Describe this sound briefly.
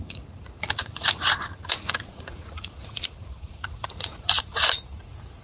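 Handling noise from a hunter's shotgun and camouflage clothing among willow branches: a scattered string of sharp clicks and light rustles.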